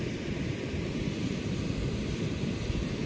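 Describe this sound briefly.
Electric inflation blower of a bouncy castle running with a steady, even rushing drone.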